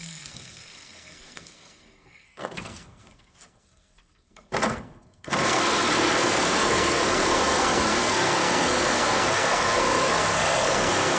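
Cordless power tool cutting into the rusty steel floor pan of a 1954 Chevrolet Bel Air, starting about five and a half seconds in and running loud and steady. Before it, a hiss dies away and a few knocks are heard.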